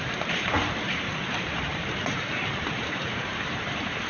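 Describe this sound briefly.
Whole fish on banana leaves sizzling on a wire grill over coals.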